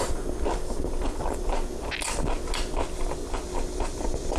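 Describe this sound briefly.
Close-miked chewing and biting of a mouthful of rice and spicy stir-fried pork (jeyuk bokkeum): wet, crunchy mouth sounds made of many small clicks.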